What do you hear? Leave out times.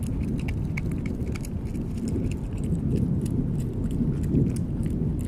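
A wild canid chewing and crunching food scraps: a scatter of small, irregular clicks and crunches over a steady low rumble.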